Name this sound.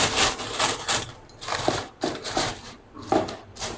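aluminium foil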